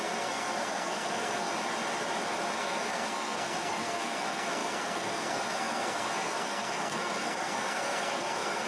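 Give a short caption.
Gas torch burning with a steady hissing rush of flame while it heats a fluxed filler piece held in locking pliers, ready for tinning with silver solder.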